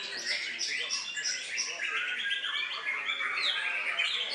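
White-rumped shama (murai batu) singing an unbroken run of rapid, varied whistled phrases, dense and overlapping with other songbirds.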